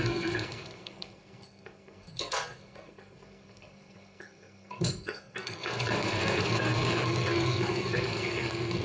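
Sewing machine stitching through layered kurti fabric in two runs. It slows to a stop about a second in, gives a couple of short knocks while the work is repositioned, then runs steadily again from about six seconds in.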